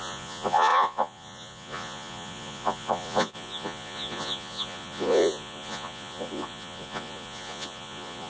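Chicken clucking, with one loud call about a second in and fainter calls later, mixed with a few short high chirps and light clicks.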